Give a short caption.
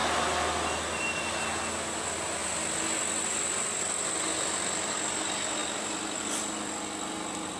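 Road traffic: motor vehicle engines running.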